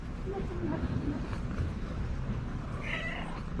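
Domestic cat purring while being stroked: a steady, rough low rumble. A short high meow about three seconds in.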